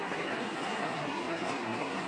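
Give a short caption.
New York City Subway R160A-1 train pulling into an underground station.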